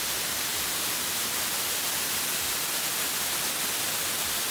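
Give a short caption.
Water pouring over the face of an overflowing masonry dam, spilling its full reservoir after heavy rain.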